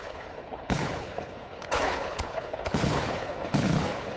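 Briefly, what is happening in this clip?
Aerial firework shells bursting in quick, irregular succession: a dozen or more sharp bangs, each trailing off before the next.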